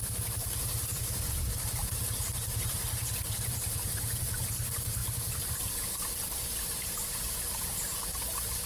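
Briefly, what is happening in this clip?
Water trickling and pouring steadily, with many small ticks and splashes.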